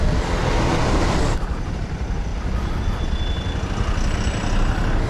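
Bajaj Pulsar 220F's single-cylinder engine running under way, with wind rush on the microphone that drops off about one and a half seconds in as the bike slows for a U-turn.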